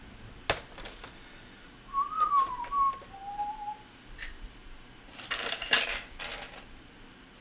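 A person whistles a short wavering phrase, then one brief lower note, amid scattered clicks and rattles of LEGO bricks being handled.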